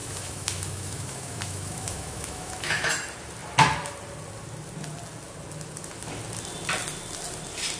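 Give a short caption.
Chopped onions and green chillies sizzling in hot oil in a metal pan.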